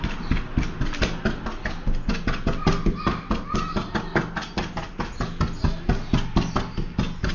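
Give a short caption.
A fork docking pizza dough in a pizza pan: quick, repeated taps as the tines stab through the dough and strike the pan.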